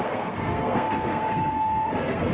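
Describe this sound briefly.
An EMU local train and an express train passing close by at speed.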